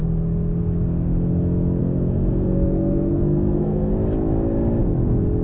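Audi RS3's turbocharged five-cylinder engine under hard acceleration on track, its pitch climbing steadily through a gear. About five seconds in there is a brief dip at an upshift, then it pulls again.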